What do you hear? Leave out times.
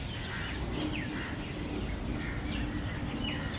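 Birds calling.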